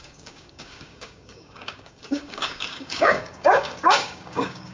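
Dog barking, about five short barks in quick succession starting about halfway in, after a few light clicks.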